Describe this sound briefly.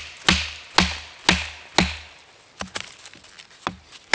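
Knife being batoned through a thin branch.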